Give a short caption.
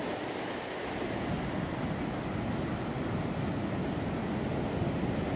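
Surf washing in over a rocky beach, a steady rush of breaking and receding water.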